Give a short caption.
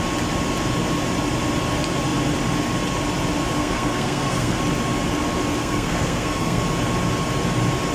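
Steady running noise of a room air conditioner: an even hiss over a low hum, with a constant faint high tone.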